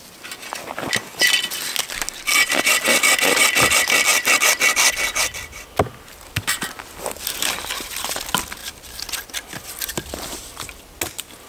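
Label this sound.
saw and hatchet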